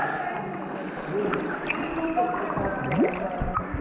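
Sea water lapping and gurgling at the surface, with faint voices in the background. A sharp knock comes near the end.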